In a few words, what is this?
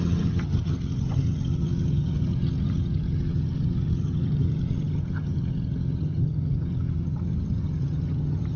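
motorcycle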